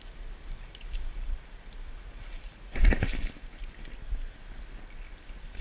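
Low rumble of wind and movement on a body-worn action camera's microphone as the wearer walks through grass, with one loud rustling knock about three seconds in.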